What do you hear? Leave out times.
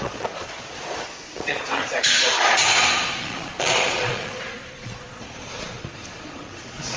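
A series of sharp knocks and clanks.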